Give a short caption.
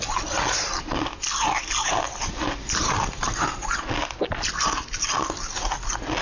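Close-up biting and chewing of crunchy blue ice clumps.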